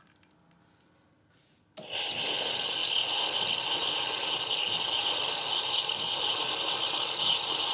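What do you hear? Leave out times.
Oster Prima Latte espresso machine running its cappuccino cycle.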